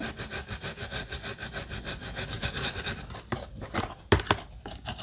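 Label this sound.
scrub brush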